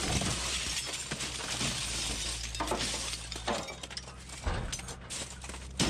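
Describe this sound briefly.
Shattered window glass clinking, crunching and breaking as aluminum-framed windows are pulled from a pile of broken panes. A steady low hum runs underneath.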